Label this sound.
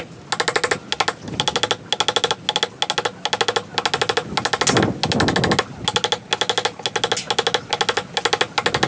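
chisel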